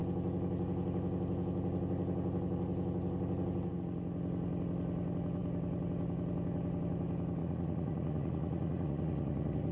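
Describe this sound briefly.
2021 Ford Mustang V8 on E85 fuel idling steadily just after a cold start.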